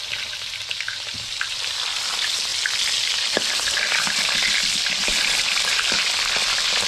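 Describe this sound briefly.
Fish frying in hot oil in a wok over a wood fire.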